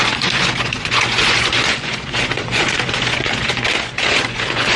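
White paper plant wrapping rustling and crinkling as it is handled and pulled open, with many small sharp crackles.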